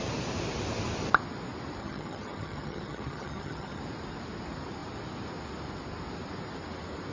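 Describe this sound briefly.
Steady rushing of falling water from a waterfall, changing slightly in level at two edits.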